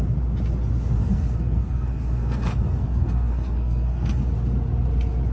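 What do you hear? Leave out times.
Steady low rumble and running noise inside the cabin of a moving Shinkansen bullet train, with a few sharp clicks.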